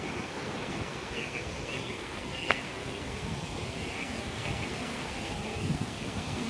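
Outdoor garden ambience: a few short, scattered bird chirps over a steady low background rumble, with one sharp click a little under two and a half seconds in.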